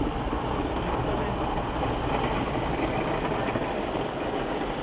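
Twin-engine business jet's turbofan engines running steadily as it taxis and turns on the runway before take-off: an even jet rumble and hiss.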